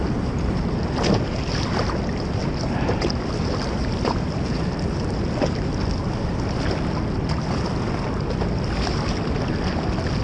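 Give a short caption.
Wind on the microphone over the rush of a fast, swollen river, with scattered short knocks and rustles.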